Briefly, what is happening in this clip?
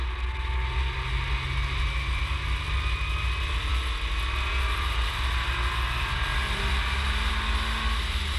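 Ginetta G20 race car engine revving hard and easing off, its pitch climbing and falling several times, over a heavy steady low rumble.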